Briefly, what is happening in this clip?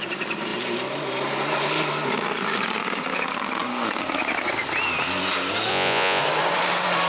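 Rally cars at full throttle on a special stage: engines revving up through the gears and dropping back as they pass.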